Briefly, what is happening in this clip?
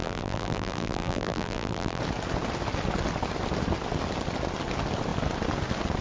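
Steady rain falling on a tent: a dense, even wash of drops that does not let up.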